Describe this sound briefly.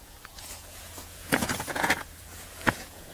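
Metal shovel scraping and scooping through heaps of soda foam on sandy ground: irregular scrapes, soft crunches and knocks.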